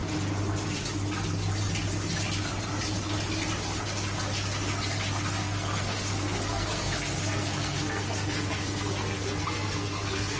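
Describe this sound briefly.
Tap water pouring in a steady stream into the steel bowl of a dough mixer, over a steady low electric hum, with a few light knocks.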